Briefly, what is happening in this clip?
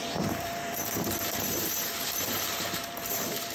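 Shark vacuum cleaner running over carpet with a steady whine, crunchy debris crackling and rattling as it is sucked up.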